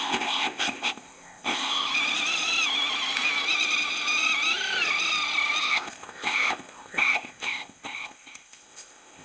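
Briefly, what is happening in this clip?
Electric motor of a child's ride-on toy quad whining as it drives through snow, its pitch wavering and dipping with the load.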